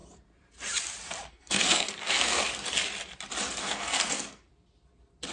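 Hands stirring and sifting a boxful of loose cardboard jigsaw puzzle pieces, a dense rattling clatter. It comes in three spells: briefly about half a second in, then for about three seconds, and again near the end.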